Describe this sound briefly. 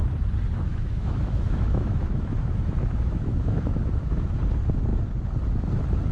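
Wind buffeting the microphone of a camera travelling down a ski run: a steady, heavy low rumble.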